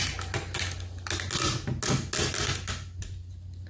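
Fingernails rubbing quickly back and forth over vinyl lettering on a plastic plate, pressing the decal down. The result is a run of short scratchy strokes that stops a little after three seconds in.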